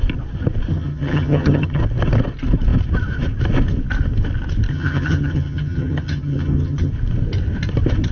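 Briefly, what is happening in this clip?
Heavy rumbling handling noise from a body-worn camera jostled against clothing and gear as the wearer moves, with many irregular knocks and clicks.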